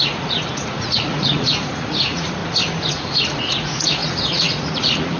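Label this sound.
bird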